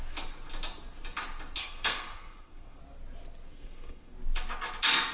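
Hand ratchet wrench clicking in short, irregular runs as a bolt under a truck's front end is worked loose, with a louder rasp about five seconds in.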